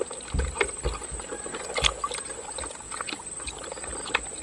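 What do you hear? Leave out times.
Water sloshing and splashing in a plastic tub as hands scrub a muddy plastic toy car, in irregular bursts, with a steady high insect drone behind it.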